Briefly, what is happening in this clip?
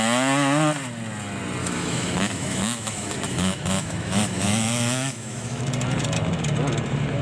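Off-road motorcycle engines revving up and down as riders work along a dirt course.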